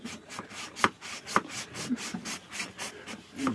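A water buffalo's horn being sawn through: quick, rhythmic back-and-forth rasping strokes, about five a second.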